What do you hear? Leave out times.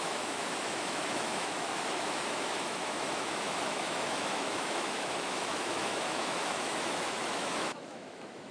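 Flood-swollen river's white water crashing over a low waterfall and through rapids: a steady, loud rush of water.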